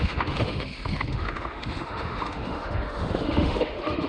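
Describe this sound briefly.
Mountain bike rolling over a rough trail: steady tyre and rolling noise with frequent small rattles and knocks.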